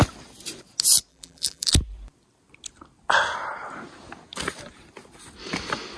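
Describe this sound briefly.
An aluminium soda can handled with clicks and crackles.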